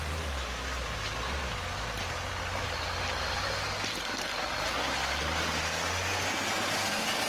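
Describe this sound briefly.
Engines of modified off-road 4x4s crawling over rocks, running under load with the revs varying.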